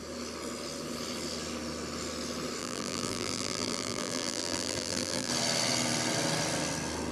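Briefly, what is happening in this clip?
A passing engine.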